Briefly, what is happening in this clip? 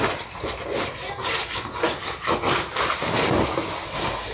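Irregular rustling, shuffling and light knocks of someone moving about and handling things.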